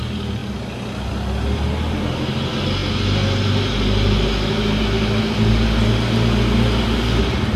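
Vintage car's engine running at low speed as the car rolls slowly closer, growing gradually louder.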